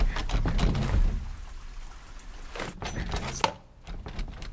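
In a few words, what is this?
rain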